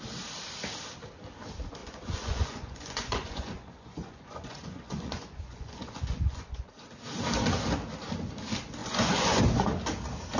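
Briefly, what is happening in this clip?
Cardboard box being handled: flaps rustling and scraping.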